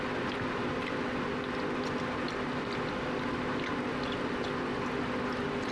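Java macaque eating with lip smacking and chewing: small irregular clicks, several a second, over a steady low hum.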